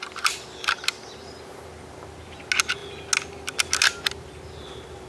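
Sharp mechanical clicks, a few about half a second to half a second in, then a quicker run of clicks from about two and a half to four seconds in, over a faint steady hum.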